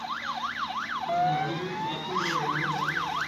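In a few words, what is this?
siren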